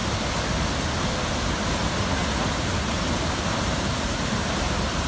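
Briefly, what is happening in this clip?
Steady rush of a tall waterfall pouring into its plunge pool.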